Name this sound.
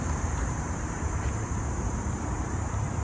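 insects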